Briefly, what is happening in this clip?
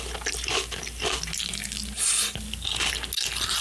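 Close-up crunching and chewing of firm white coconut flesh.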